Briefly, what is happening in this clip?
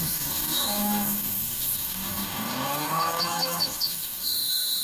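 Black Angus cattle mooing: three long moos that rise and fall in pitch, with small birds chirping high above them.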